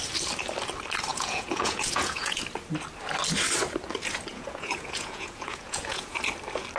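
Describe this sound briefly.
Close-miked eating: irregular crisp crunching and chewing as two people bite into crispy deep-fried pork and fried chicken by hand.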